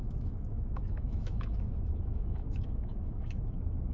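A person chewing french fries with the mouth close to the microphone: small crunches and wet mouth clicks, scattered irregularly. Underneath is a steady low hum, which is the car's air conditioning left running.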